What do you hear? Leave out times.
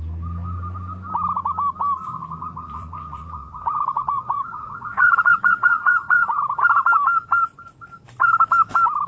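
Zebra dove (perkutut) cooing: a string of short phrases, each a rapid run of staccato notes at one pitch, repeated with brief gaps. It is offered as a female's call, the kind used as a lure to draw a male into answering.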